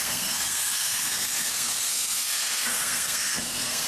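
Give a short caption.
Hunslet Austerity 0-6-0ST saddle tank locomotive moving off slowly, with steam hissing loudly and steadily from its open cylinder drain cocks as they clear condensed water from the cylinders.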